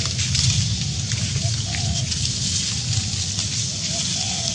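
Forest ambience: a low steady rumble with scattered faint crackles, and a few short animal calls.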